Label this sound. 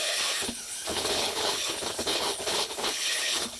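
hole saw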